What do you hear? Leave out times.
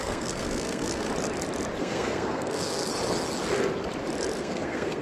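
Steady rush of a fast, shallow river riffle flowing close by.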